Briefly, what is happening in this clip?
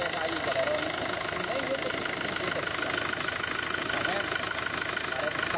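Ford Ranger's turbocharged engine idling steadily, just after a cylinder head rebuild.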